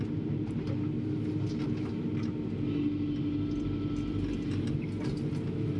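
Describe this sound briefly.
Hydraulic excavator's diesel engine running steadily, heard from inside the cab.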